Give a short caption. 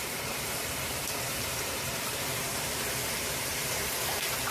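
Vegetables and spinach sizzling and simmering in a pan: a steady hiss, with a few light clicks.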